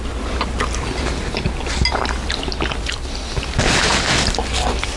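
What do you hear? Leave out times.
Close-miked chewing of a mouthful of tortellini and sausage soup, with soft wet mouth sounds.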